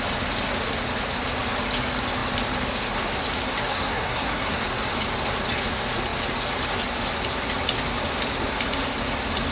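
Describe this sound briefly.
Steady rain falling, an even hiss with many small drops ticking through it.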